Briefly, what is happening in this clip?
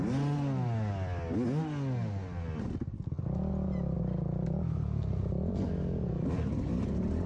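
Yamaha YZ dirt bike engine running under the rider's throttle on a rough trail.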